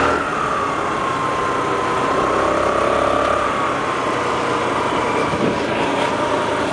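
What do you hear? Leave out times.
Motor scooter running along the road.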